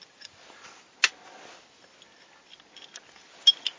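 Light metal clicks and clinks as the oil return manifold is worked off the side of an International Harvester B414 hydraulic lift unit: one sharp click about a second in and two more near the end, with faint handling noise between.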